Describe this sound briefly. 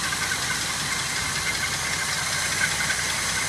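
1982 Camaro's carbureted 2.8-litre V6 running at idle with a steady high-pitched whine, which the owner thinks comes from a pulley.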